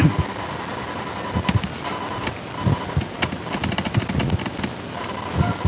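A steady high-pitched background whine, with a run of light clicks from a computer mouse wheel as the document is scrolled, most of them about three and a half seconds in.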